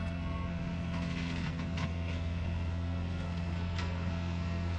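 Self-propelled forage harvester and tractor running steadily under load while the harvester chops standing barley and blows it into the wagon: a deep, even engine hum, with a few faint clicks.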